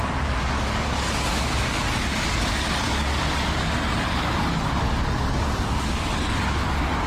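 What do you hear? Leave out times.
Urban road traffic noise: a steady low rumble.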